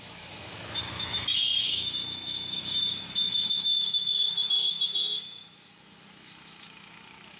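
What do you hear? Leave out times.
A motor vehicle passing close by.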